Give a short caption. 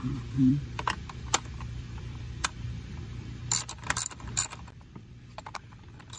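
Hand ratchet wrench clicking as bolts on the engine cover are loosened.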